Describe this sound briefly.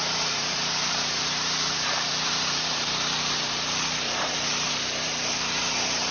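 Ferrex petrol pressure washer running steadily, its engine hum under the hiss of the high-pressure spray on paving stones.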